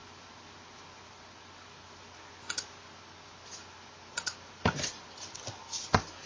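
Computer mouse clicking over faint room hiss: a quick double click about two and a half seconds in, then a run of clicks and a few heavier knocks in the last two seconds.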